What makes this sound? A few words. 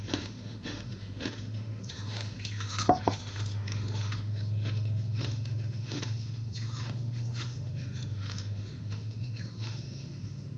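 ice chewing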